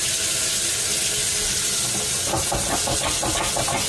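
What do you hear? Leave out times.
Kitchen faucet running in a steady stream into a stainless sink.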